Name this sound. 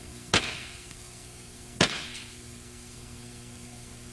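pistol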